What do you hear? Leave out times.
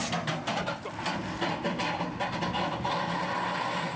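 Street-racing cars' engines running hard at high revs.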